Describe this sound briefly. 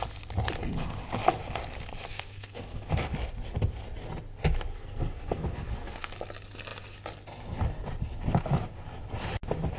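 Hands squeezing and crumbling reformed gym chalk: irregular crunches with soft, powdery rustling.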